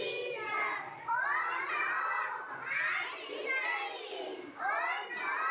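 A classroom of young children singing an English action rhyme together, loudly and in unison, in short phrases about a second apart.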